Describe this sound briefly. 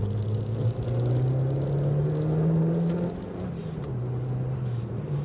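Car engine heard from inside the cabin at speed, its revs climbing and dropping back again and again as the car accelerates and slows along the track.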